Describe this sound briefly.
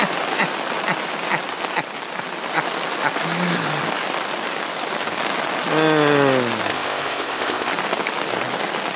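Heavy rain pouring steadily onto a river surface, a dense unbroken hiss.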